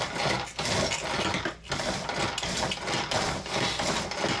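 Dried, brittle pepper pieces crackling, rustling and clicking against a metal sheet pan as they are picked through by hand, a rapid irregular patter of small clicks.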